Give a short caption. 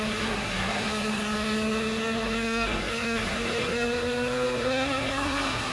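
Honda sport motorcycle engine heard from the bike on track, with wind rushing over the rider.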